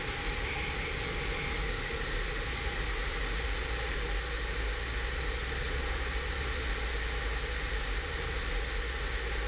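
Steady loud wind rushing over a camera worn by a skydiver in freefall, with a heavy low rumble of buffeting on the microphone.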